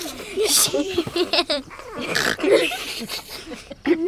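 Several children's voices chattering, giggling and whispering over one another without clear words.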